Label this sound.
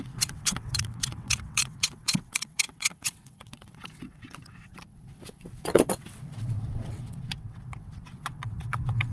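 ratchet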